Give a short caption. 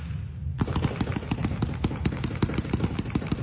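A rapid-fire firework barrage.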